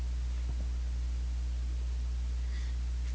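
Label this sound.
hand tools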